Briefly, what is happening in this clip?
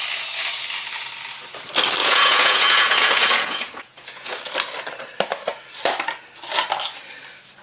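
Small angle grinder with a cutting disc cutting into the plastic back of an LCD monitor, its motor whine sagging and recovering under load.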